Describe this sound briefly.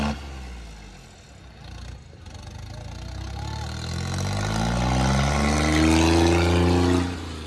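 John Deere tractor's diesel engine at high revs, working hard under load as it drives with its front wheels lifted.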